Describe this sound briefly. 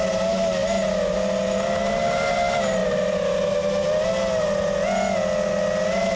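FPV quadcopter's brushless motors and propellers whining steadily from on board, the pitch wavering up and down with the throttle.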